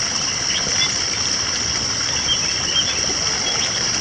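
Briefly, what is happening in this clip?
A steady, high-pitched insect drone with many short bird chirps scattered through it.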